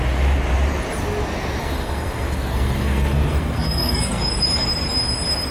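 City street traffic noise: a steady low rumble of passing vehicles, with a thin high whine for about two seconds near the end.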